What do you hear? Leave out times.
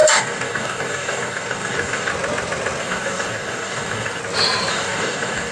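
Tractor's diesel engine running steadily at idle.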